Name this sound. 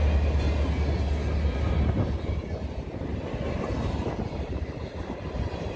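freight train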